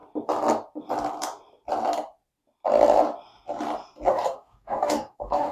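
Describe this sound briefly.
Plastic scraper rubbed back and forth over hot-fix transfer tape laid on a rhinestone template, pressing the stones so they stick to the tape.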